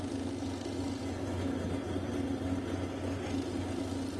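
Drill press running steadily with a 1/4-inch plug cutter boring plugs out of a piece of scrap wood: a constant motor hum under the rasp of the cutter in the wood.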